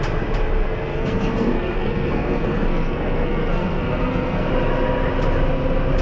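Alstom Citadis tram running along the track, heard from inside behind the driver's cab: a steady rumble of the car on the rails with a whine that slowly rises in pitch, and a few faint ticks.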